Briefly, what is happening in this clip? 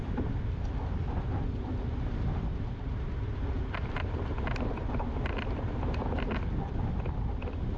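Wind buffeting a GoPro Hero 8 Black's microphone on a moving mountain bike, over the steady hum of knobby tyres rolling on a concrete path.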